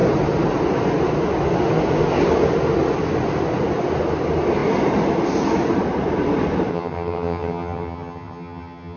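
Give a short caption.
New York City subway train running through an underground station.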